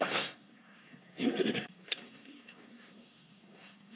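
A child's voice making a short breathy burst, then a second, lower and rougher vocal burst about a second and a half later: mouth noises voicing a toy horse acting up.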